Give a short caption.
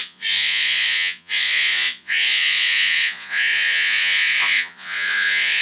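A week-old Meishan piglet screaming in about eight long, harsh squeals with brief gasps between them. It is in distress while held and handled for castration.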